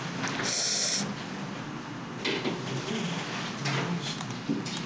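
A short breathy exhale into the microphone about a second in, then a single click about two and a half seconds in, over faint room noise.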